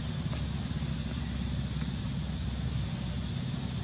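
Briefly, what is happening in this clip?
Insect chorus in forest: a steady, unbroken high-pitched buzzing, over a low steady rumble.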